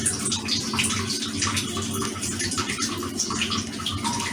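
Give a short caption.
Wet, oiled hands pressing and rolling soft rice-flour dough around shredded chicken filling: faint sticky squelching and small clicks, with a low steady hum underneath.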